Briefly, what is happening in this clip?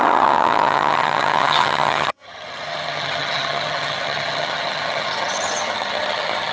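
John Deere 6320 tractor's four-cylinder diesel engine running steadily while pulling a four-furrow plough, heard from a distance.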